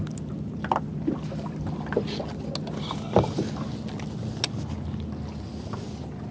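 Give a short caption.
Spinning rod and reel being baited and cast: a few sharp, light clicks and taps of tackle handling, over a faint steady low hum.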